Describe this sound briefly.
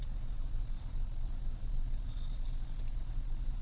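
Steady low rumble of a car driving, heard from inside the cabin.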